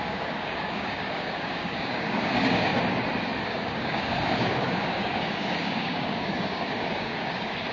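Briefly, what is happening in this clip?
Humsafar Express passenger coaches running past along the platform: a steady, loud rush of wheel and rail noise.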